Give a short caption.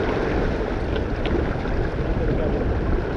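Wind buffeting the microphone over the rush of water along the hull of a sailing yacht under way, a steady, even noise.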